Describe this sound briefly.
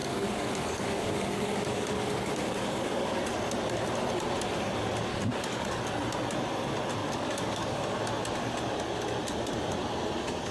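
G-scale model train of Rhaetian Railway stock running past on garden-railway track.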